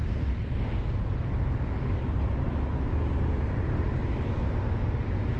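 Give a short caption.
Steady road noise from a car driving on a highway.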